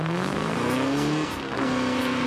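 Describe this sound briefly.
Ford Mustang V8 running hard under acceleration: the revs dip.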